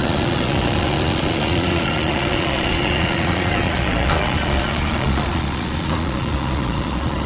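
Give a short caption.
Front-load garbage truck working at a dumpster: its backup alarm beeps in three runs while the engine runs and revs with a rising whine.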